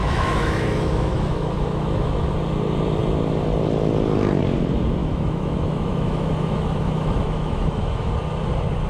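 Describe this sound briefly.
97cc motorbike engine running steadily while riding, with a continuous low rumble.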